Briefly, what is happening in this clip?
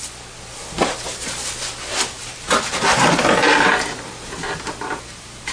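Handling noise from a foam model airplane being worked on by hand on a workbench: scattered light knocks and taps with rubbing against the foam.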